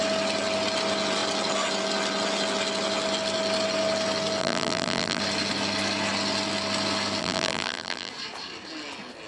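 Makita UD2500 electric garden shredder switched on: its motor starts suddenly and runs at a steady pitch with a gear whine. It is switched off about seven and a half seconds in and winds down.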